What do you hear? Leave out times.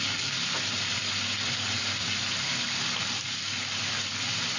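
Cubes of raw pork sizzling steadily in hot oil in a nonstick frying pan, with a few light clicks of a metal spoon stirring the meat.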